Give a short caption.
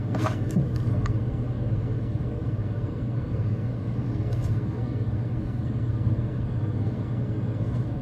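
A steady low hum in the background.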